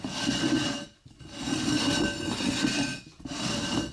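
Upturned terracotta flower pots scraping and sliding across a wooden floor as they are shuffled by hand, in three spells with a thin squeal in the scrape.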